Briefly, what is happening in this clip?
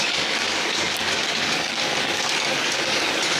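Model railway train running on the track, its wheels clicking over the rail joints.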